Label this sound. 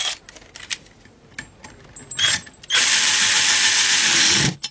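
ratchet wrench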